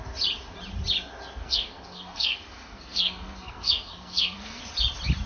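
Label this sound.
pigeon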